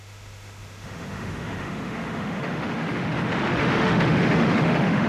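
A long rumbling crash of rubble from a bomb-damaged building coming down. It builds over about three seconds and fades near the end.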